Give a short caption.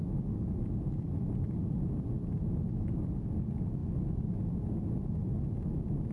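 Steady cabin noise inside an Airbus A330-200 in flight: jet engine and airflow noise heard as an even low rumble that does not change.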